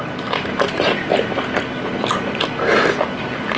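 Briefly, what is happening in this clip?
Close-miked chewing and biting of beef ribs eaten by hand, a string of irregular sharp mouth clicks and smacks with no steady rhythm.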